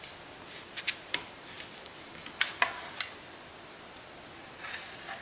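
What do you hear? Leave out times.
Scattered light clicks and taps from hands tying knots in embroidery floss on a hardboard clipboard.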